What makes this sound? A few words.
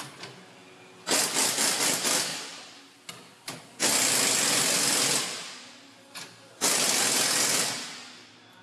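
impact wrench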